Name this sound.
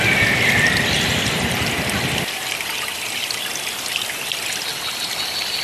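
songbird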